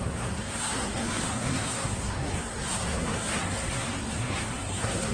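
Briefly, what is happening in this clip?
Container wagons of a freight train rolling past close by: a steady rumble of steel wheels on rail with irregular clicks over the rail joints, and a thin high-pitched ring throughout.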